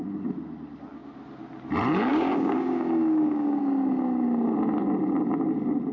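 Corvette C7 Grand Sport's 6.2-litre V8 through an AWE Touring cat-back exhaust, revved in a stationary rev test: the engine first settles back and quietens, then about one and a half seconds in is revved sharply to high rpm and held there, its pitch easing down slowly.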